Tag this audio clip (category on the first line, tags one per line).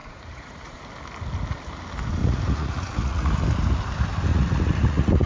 Sound effects > Vehicles
vehicle
car